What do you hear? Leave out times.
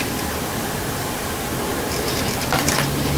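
Oracle cards being handled.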